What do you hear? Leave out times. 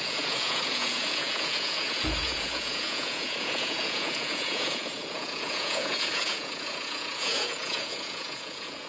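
Yigong remote-control toy excavator's small motors and gears whirring steadily as it works its arm and bucket.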